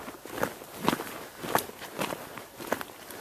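Footsteps on a dirt trail at a steady walking pace, picked up by a camera riding in the walker's pocket.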